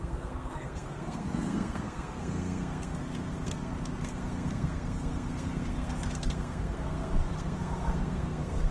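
A steady engine drone sets in about two seconds in and holds its pitch, over a low rumble. Scattered light clicks and rattles come from a bicycle being handled.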